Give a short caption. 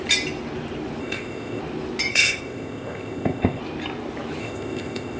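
Chopsticks clicking against ceramic bowls and a glass jar clinking.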